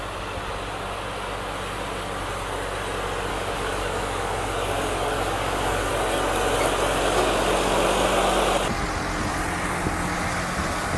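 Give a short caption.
John Deere 5405 tractor's three-cylinder diesel engine running steadily under load while pulling a disc harrow through stubble, growing louder as it comes closer.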